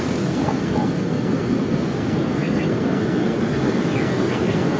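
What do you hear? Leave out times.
Ocean surf breaking on the beach.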